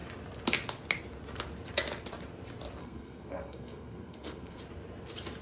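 Hands working granular incubation substrate in a plastic cup: a few sharp clicks about a half and one and a half seconds in, then fainter scattered clicks and scratchy crunching as fingers press into the substrate.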